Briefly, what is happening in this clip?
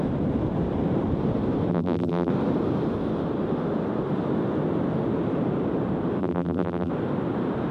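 Sea surf breaking and washing up a sandy beach.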